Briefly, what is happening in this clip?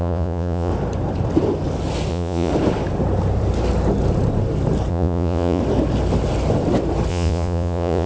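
Boat's engine running steadily at sea, with wind buffeting the microphone and waves, and a few scattered knocks.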